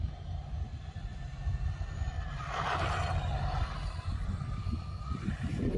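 Radio-controlled rally car running on asphalt, its motor whining and tyres hissing, loudest about two to three seconds in, over a steady rumble of wind on the microphone.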